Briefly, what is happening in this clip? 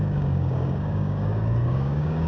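A vehicle engine accelerating, its pitch rising slowly and steadily.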